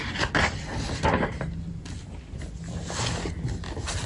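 Pages of a textbook being handled and turned: a few soft paper rustles, a light tap about a second in, then a longer slide of paper near the end.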